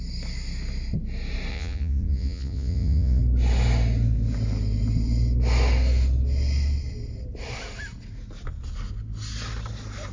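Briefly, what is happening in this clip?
Nylon sleeping bag and inflatable pillow rustling and crinkling in short scrapes as they are handled and spread out, over a steady low rumble.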